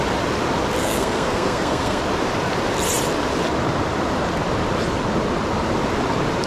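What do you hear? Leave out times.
Fast river water rushing steadily over rocks, a constant even roar of current.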